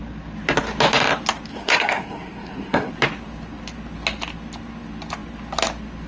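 Makeup brushes and small hard makeup items clicking and clacking as they are picked through and handled. There are about a dozen irregular sharp taps, with a quick cluster about half a second in.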